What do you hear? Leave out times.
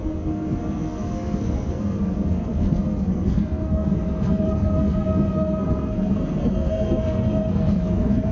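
Metro train running on rails, a steady rumble with a held humming whine, growing gradually louder.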